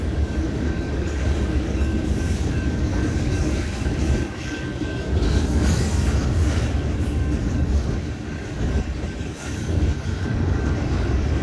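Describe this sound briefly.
Freight train of Herzog ballast hopper cars rolling steadily past, a continuous low rumble of wheels on rail with a few brief clanks.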